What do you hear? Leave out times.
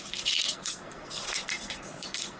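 Trading cards being handled and slid against each other on a table.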